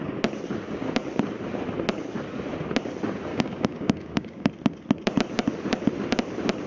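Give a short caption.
Evolution 'Vulcan' compound firework cake firing a continuous barrage: many sharp bangs over a dense, unbroken hiss of launches and bursts.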